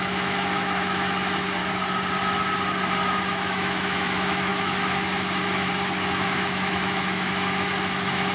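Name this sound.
construction machinery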